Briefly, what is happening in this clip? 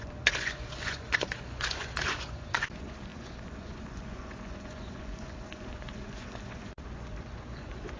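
A spatula scrapes and tosses mud crab pieces in a metal wok.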